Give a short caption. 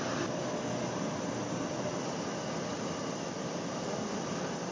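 Jet airliner's engines running on the ground, a loud steady rushing noise.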